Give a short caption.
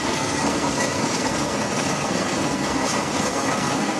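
Steam road engine on the move along a lane, heard from aboard the road train behind it: a loud, steady mix of engine running noise and rattling wheels on the road.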